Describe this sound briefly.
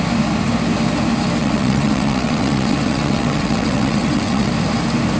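Sonofresco fluid-bed coffee roaster running: its hot-air blower makes a steady rushing hum as the beans churn in the glass roasting chamber.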